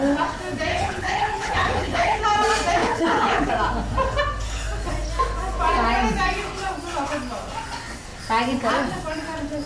janata plot, Hampi, street life
India, Karnataka, Hampi
Karnataka, India